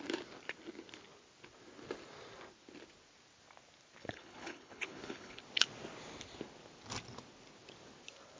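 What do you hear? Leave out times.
Close-miked crunching and chewing of hard pretzels, in bursts of sharp crackly bites and chews with short quieter pauses.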